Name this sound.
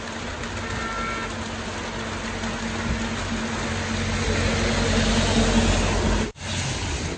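rain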